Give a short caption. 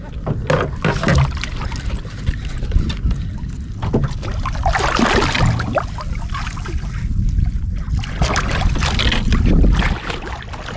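Irregular splashing and knocks against a fishing kayak as a large yellowtail is fought at the side and the angler tries to gaff it.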